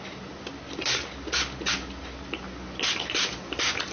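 Tattered Angels Glimmer Mist finger-pump spray bottle spritzing mist onto watercolour paper: a series of short hissing spritzes, a few spaced out over the first two seconds and a quicker cluster about three seconds in.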